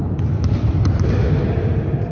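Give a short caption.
Volleyballs being hit and bouncing on a sports-hall floor: a scatter of sharp slaps and thuds that echo in the hall.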